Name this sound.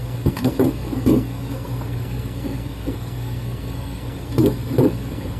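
plastic housing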